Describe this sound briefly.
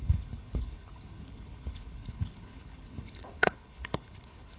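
Shiba Inu gnawing a stick-shaped treat held between its front paws: scattered crunching clicks.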